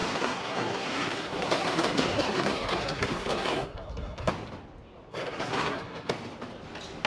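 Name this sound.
roller shutter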